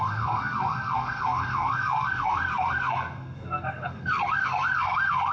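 Police car siren yelping, its pitch sweeping rapidly up and down about three times a second. It breaks off about three seconds in for a second, then starts again.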